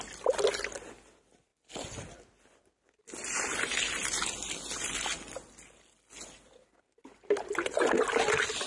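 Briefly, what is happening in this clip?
Water sloshing in a bucket as a plastic jug is dipped in and poured out onto the soil, in about five separate pours with short quiet gaps between.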